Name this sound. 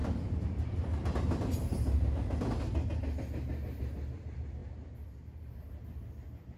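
train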